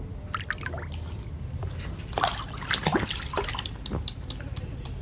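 Water splashing and dripping in a shallow paddling pool as a baby monkey is bathed by hand, a run of quick irregular splashes that is busiest around the middle.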